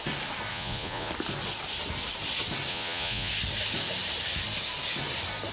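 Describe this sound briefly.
Garden hose spray nozzle hissing as a jet of water hits a dog and the grass.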